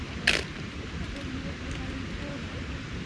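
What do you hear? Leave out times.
Backpacking gas stove burning with a steady hiss under the pot, with light stirring and rustling.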